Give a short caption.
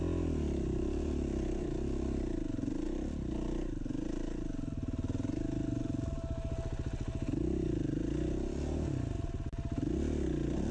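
KTM EXC-F four-stroke enduro motorcycle engine revving up and down under load as the bike climbs a dirt trail.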